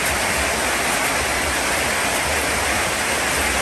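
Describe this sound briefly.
A steady, even rushing noise with no breaks or distinct strokes, like falling rain or flowing water.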